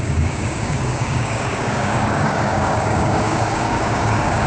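Thunderstorm ambience: a steady low rumble under rushing wind, the noise swelling a little after the first second.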